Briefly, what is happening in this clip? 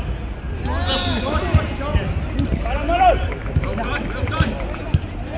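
A football being kicked on an artificial turf pitch: several sharp thuds.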